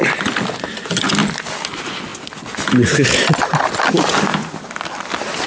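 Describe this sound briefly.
Handles of a car frozen shut being tugged and clicking repeatedly as the doors refuse to open, with grunts of effort and footsteps.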